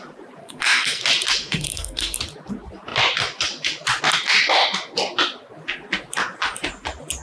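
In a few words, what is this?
hand slapping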